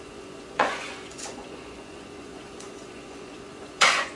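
Metal kitchen tongs clinking against a pot as chicken pieces are packed into a simmering coconut sauce: two sharp clinks about three seconds apart, with fainter taps between them, over a faint steady hum.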